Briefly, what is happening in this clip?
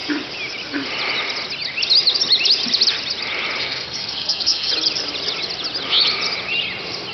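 Birds chirping and trilling, with many short calls scattered throughout.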